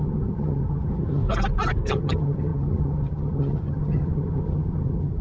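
Steady low road and tyre rumble inside the cabin of a Tesla electric car on the move, with a few short, faint sharp sounds about a second in.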